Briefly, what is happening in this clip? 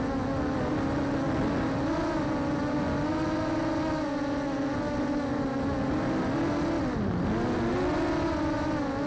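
Brushless motors and propellers of a 200mm FPV quadcopter whining, heard up close from a camera mounted on the frame, with airflow noise underneath.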